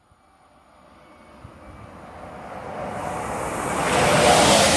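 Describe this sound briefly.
Electric locomotive-hauled passenger train approaching and passing through at speed.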